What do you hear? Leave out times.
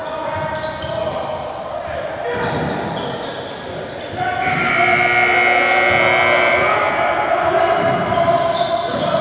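A basketball dribbled and bouncing on a hardwood court during play, with players' shouts and calls echoing in a large gym.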